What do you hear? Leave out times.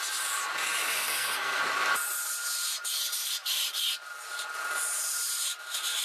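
Hand-held sandpaper rubbing against wood spinning on a lathe: a dry, hissing scrape that breaks off briefly many times as the paper lifts and presses again. A steady whine from the running lathe sits underneath.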